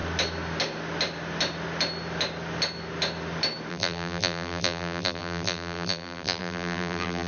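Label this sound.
hammer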